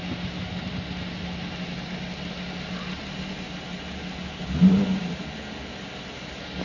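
A steady low mechanical hum, with a brief louder sound about four and a half seconds in.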